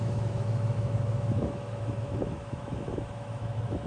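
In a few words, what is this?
car engine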